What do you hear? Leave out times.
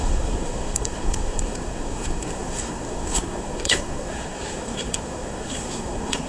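Light clicks and rattles of a homemade wooden bucksaw being handled as its cord is twisted tight and the frame is lifted.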